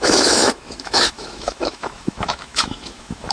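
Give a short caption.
A man slurping and chewing instant noodles, close to the microphone.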